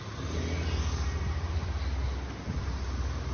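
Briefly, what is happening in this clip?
A motor vehicle's engine running on a nearby street.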